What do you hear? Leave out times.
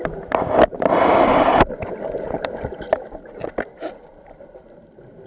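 Scuba diver's regulator breathing heard underwater: a steady rushing noise.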